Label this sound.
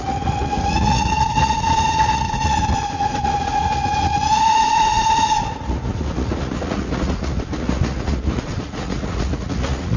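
steam whistle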